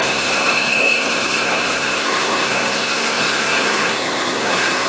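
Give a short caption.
Bandsaw ripping a board along its rip fence.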